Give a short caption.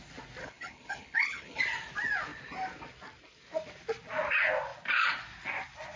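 Three-week-old American Bully puppies whimpering and yipping in short, high-pitched cries.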